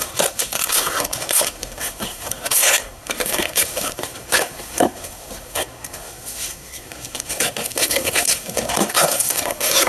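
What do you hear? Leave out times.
A printed corrugated cardboard box being handled, its flaps pulled open and folded back by hand. The paperboard scrapes and rubs, with a string of sharp clicks and snaps.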